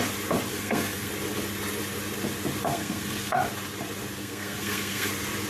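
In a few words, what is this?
frying pan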